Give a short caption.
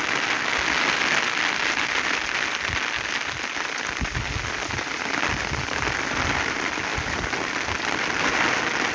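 Heavy tropical rain falling steadily on vegetation and wet ground, a downpour.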